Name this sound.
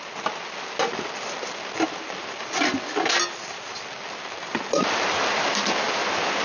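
cookware, rain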